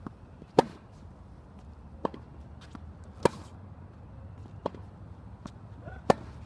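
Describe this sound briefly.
Tennis rally.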